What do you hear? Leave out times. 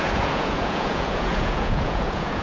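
Mountain bike riding down a dirt trail, with the suspension shock locked out: wind buffeting the microphone and tyres rolling over dirt, with many sharp clicks and rattles from the bike over bumps.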